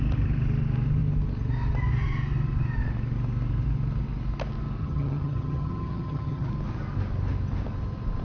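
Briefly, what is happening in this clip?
A motor vehicle passing close by on the street.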